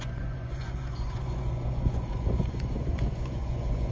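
1940 Ford pickup's 221 cubic-inch flathead V8 idling steadily, heard from behind at the exhaust.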